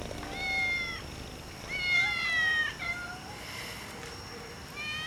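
A domestic cat meowing quietly three times, the middle call the longest.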